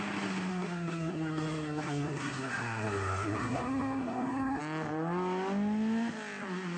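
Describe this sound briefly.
Rally cars at full attack on a tarmac stage, led by a Peugeot 306 Maxi kit car. The engines rev hard and drop back again and again through gear changes and braking for bends.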